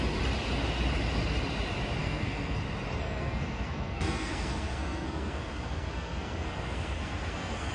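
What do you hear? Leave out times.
An electric passenger train running past on the line.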